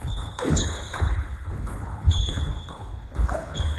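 Table tennis rally: the plastic ball clicks off the rubbers and bounces on the table, some hits ringing with a short high ping. Low thuds from the players' footwork on the floor come in between.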